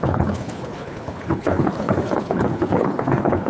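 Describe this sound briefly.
Aerial firework shells bursting.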